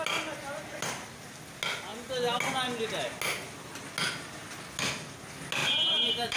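Heavy butcher's cleaver chopping through a leg of mutton into a wooden chopping block, striking hard and evenly, a little faster than once a second, about nine blows. Voices murmur in the background.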